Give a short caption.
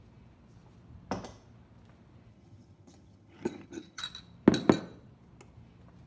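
Glassware and dishes clinking as they are handled and set down on a kitchen counter.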